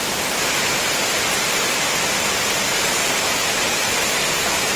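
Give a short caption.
Heavy rain falling steadily on palm and broadleaf tree foliage, an even hiss that does not change.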